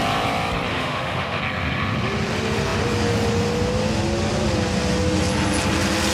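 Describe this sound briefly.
Race car engine sound, held at high revs with slow rises and falls in pitch. Because diecast cars have no engines, this is an added engine sound laid over two toy cars racing down a track.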